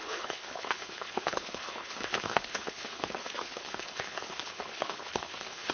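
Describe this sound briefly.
Steady rain falling, an even hiss dotted with many irregular drop taps.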